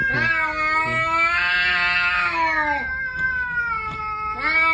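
Cat yowling in a face-off with another cat: a long, drawn-out yowl lasting about four and a half seconds, wavering in pitch, then a second long yowl starting near the end. Such yowling is a cat's threat warning in a standoff.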